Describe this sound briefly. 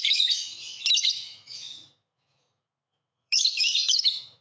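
Lovebird giving repeated shrill chirps, short sharp calls coming in irregular clusters with brief gaps between them.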